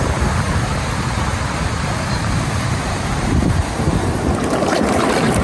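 Sea waves breaking and washing over a rocky shore, with a steady wind rumble on the microphone. The water swells briefly about three and a half seconds in and turns to fuller splashing and trickling near the end.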